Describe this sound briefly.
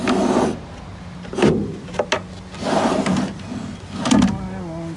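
Plywood drawer pushed and pulled along metal ball-bearing drawer slides: several rolling, rushing runs broken by about five sharp knocks as the wooden box bumps to a stop. It is a trial of the freshly mounted slides.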